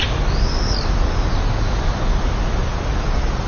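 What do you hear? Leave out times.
Small birds chirping in short quick phrases over a steady low rumble of outdoor noise.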